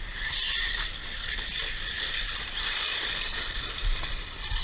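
An ARRMA Typhon 6S BLX-based RC truck running on loose gravel, its hissing and crunching rising in two surges, about half a second in and around three seconds, over wind rumbling on the microphone.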